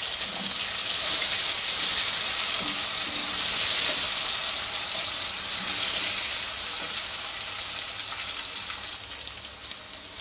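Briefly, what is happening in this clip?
Onions and chillies frying in hot oil in an aluminium pot, sizzling loudly while being stirred with a wooden spatula.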